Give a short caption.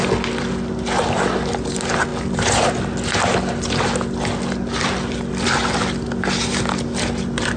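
A spatula stirring a chunky fruit salad in cream in a plastic bowl: irregular wet squishing and scraping strokes. A steady low hum runs underneath.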